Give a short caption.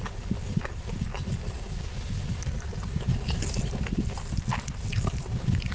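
Close-miked chewing of rice and Padang-style omelette, with many short, wet mouth clicks and smacks scattered throughout. Fingers squish and pick at the food on a banana leaf.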